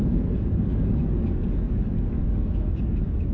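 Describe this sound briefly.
Cabin noise of a Boeing 737-800 at touchdown and on the landing rollout.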